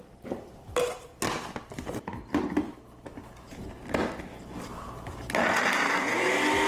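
Personal bullet-style blender running, a loud steady whir as it blends chopped fresh ginger in a little water, starting about five seconds in. Before it starts, a few sharp knocks of the blender cup being handled and set onto its base.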